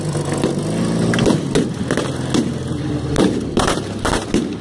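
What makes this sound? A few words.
gunshots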